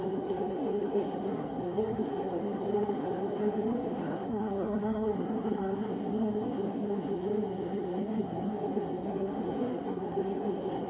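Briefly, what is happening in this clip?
Motorcycle engine running steadily while riding along at road speed.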